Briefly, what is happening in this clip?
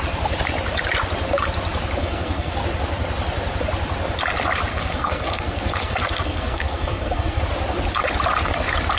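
Hands rinsing vegetables in shallow stream water: irregular splashing and dripping.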